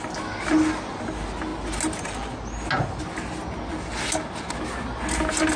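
Scattered light clicks and knocks of a rubber radiator hose being handled and worked onto its fitting in the engine bay, the sharpest about two and a half seconds in and about four seconds in.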